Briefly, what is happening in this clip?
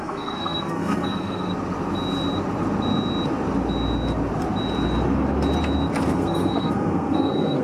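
Cab noise of a heavily loaded Swiss Army IVECO 6x6 truck climbing a mountain pass, its diesel engine pulling steadily under load.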